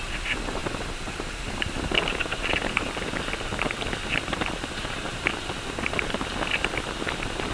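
Wind rushing steadily over the camera microphone while hanging high on a parasail, with scattered short crackles and clicks throughout.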